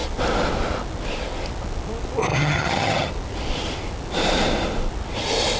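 A man breathing hard in short audible breaths while holding up a weigh sling with a carp of about 16 lb in it, with one louder breath about two seconds in.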